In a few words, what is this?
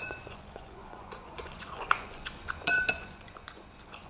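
eating noodles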